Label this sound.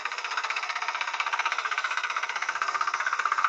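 tiller engine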